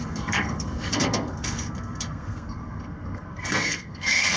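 Cordless drill/driver driving a screw through the catalytic converter shield into the car's frame rail. A few light clicks and taps of handling come first, then near the end the driver's motor runs with a whine that rises and falls.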